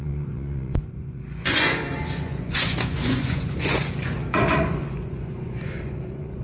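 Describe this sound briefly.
Irregular crunching and rustling of someone moving about on dry leaf litter, with handling knocks, in two clusters with a single sharp click between them, over a steady low hum.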